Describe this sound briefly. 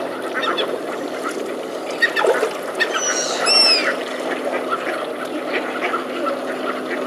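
A large mixed flock of gulls and ducks calling on a river: many short overlapping calls.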